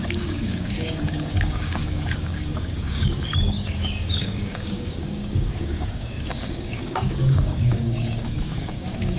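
A pug chewing rice paper salad from a hand, with wet chewing clicks and low grunting breaths now and then.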